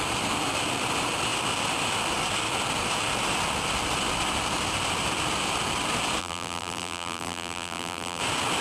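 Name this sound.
freight train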